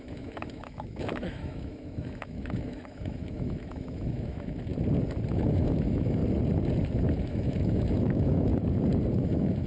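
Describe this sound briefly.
Mountain bike riding down a dirt and gravel singletrack: tyres rumbling over the ground, wind buffeting the camera microphone, and the bike rattling with scattered knocks.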